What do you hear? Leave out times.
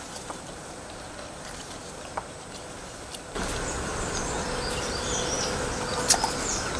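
Outdoor ambience with faint high chirping.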